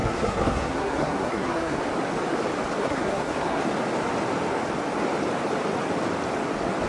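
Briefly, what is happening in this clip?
Mountain river water rushing over shallow rapids, a steady wash of noise.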